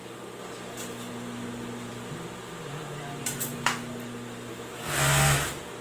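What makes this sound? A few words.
overlock machine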